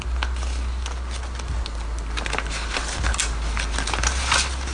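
Paper bills rustling and crinkling as they are handled, with scattered light taps and clicks, over a steady low hum.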